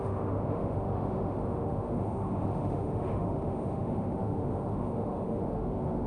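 Steady low rumble of outdoor street background noise, even throughout, with no distinct events.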